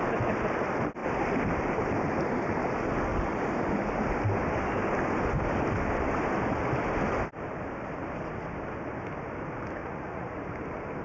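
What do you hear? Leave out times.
Rushing water of a large, fast-flowing river, a steady hiss with wind rumbling on the microphone.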